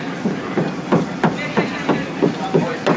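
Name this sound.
knocking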